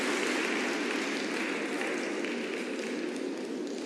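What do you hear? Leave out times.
Audience applauding steadily.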